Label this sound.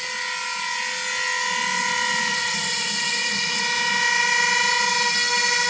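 drone rotors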